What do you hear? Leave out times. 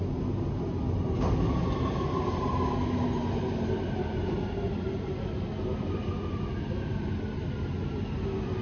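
Dubai Metro train heard from inside the carriage as it comes into a station: a steady running rumble under repeated falling electric whines from the drive as it slows.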